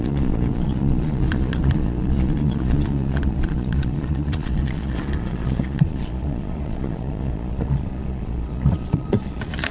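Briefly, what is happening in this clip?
Road noise heard from inside a moving car.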